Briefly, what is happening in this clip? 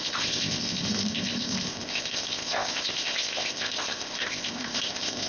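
Hot oil sizzling and crackling steadily with many small pops as a battered, guacamole-coated chicken piece deep-fries in a pot.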